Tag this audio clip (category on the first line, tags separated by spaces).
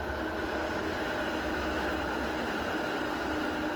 Soundscapes > Urban
Tram Drive-by field-recording